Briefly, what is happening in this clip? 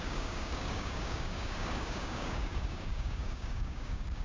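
Ocean surf breaking and washing up on a beach.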